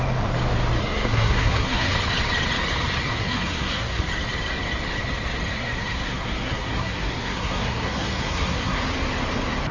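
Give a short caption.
Diesel city buses driving past one after another on a wet road: engines running and tyres hissing on the wet asphalt.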